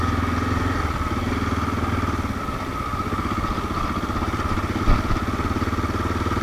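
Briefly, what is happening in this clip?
Honda XR650L's single-cylinder four-stroke engine running steadily as the dirt bike rides a rough trail.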